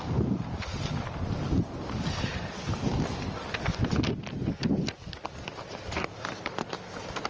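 Wind buffeting the microphone in gusts, with footsteps and the swish of tall dry grass as someone walks through it.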